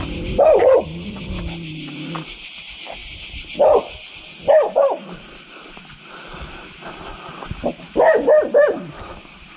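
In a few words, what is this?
dog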